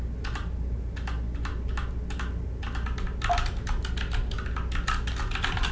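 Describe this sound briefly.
Typing on a computer keyboard: clusters of quick keystrokes separated by short pauses.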